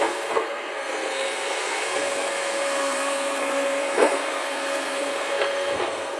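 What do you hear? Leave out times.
A steady hum over an even hiss, with a few light scrapes and taps of a plastic toy excavator bucket scooping and pouring dirt.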